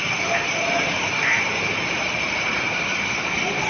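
Steady background hiss with a constant high-pitched whine running under it; no speech.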